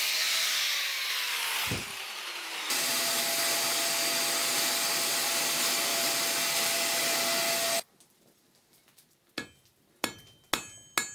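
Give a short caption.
Rebar being handled and scraped.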